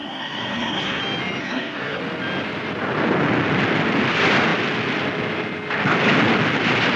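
Surf surging into a rock pool and washing back off a rock ledge: a broad rushing wash that swells in two long rushes, the first peaking about halfway through and the second starting about five and a half seconds in.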